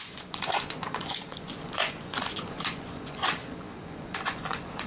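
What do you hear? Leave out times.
Small screwdriver prying at the seam of a plastic laptop battery pack's case: a run of irregular sharp plastic clicks and cracks as the case is worked open.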